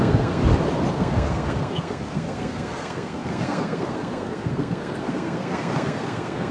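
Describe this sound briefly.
Wind and waves aboard a sailboat under sail: the sea rushing and breaking alongside the hull, with wind buffeting the microphone.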